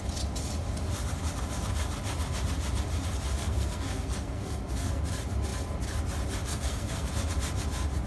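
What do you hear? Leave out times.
Wet paintbrush scrubbing chalk paint into upholstery fabric with rough, continuous back-and-forth strokes, over a steady low hum.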